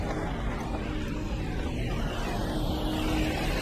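Steady wash of city traffic noise from cars on rain-soaked roads, with a low rumble underneath.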